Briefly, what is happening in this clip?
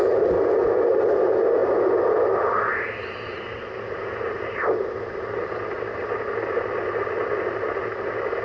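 Yaesu FT-710 HF transceiver's speaker giving a steady rushing static on the 10-metre band, noise that the owner puts down to spikes from his solar inverter.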